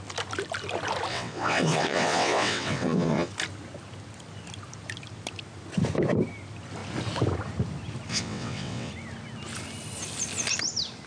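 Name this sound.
kayak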